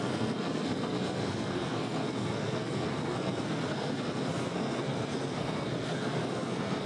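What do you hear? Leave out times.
Belt conveyor running steadily, dropping cut seed potato pieces onto a pile in a truck box.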